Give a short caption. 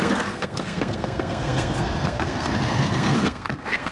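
Skateboard wheels rolling on concrete.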